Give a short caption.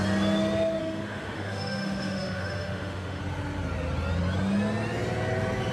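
Caterpillar 990 wheel loader's diesel engine heard from inside the cab, revving up and down again and again under working load, with a whine that rises and falls with the revs.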